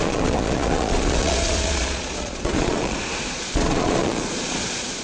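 Aerial fireworks bursting overhead: a bang about a third of half a second in, then two more near two and a half and three and a half seconds in, each followed by a fading crackle.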